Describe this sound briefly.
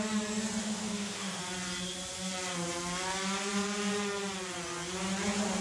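Tarot 680 Pro hexacopter's electric motors and propellers buzzing in flight, the pitch wavering up and down as the throttle changes.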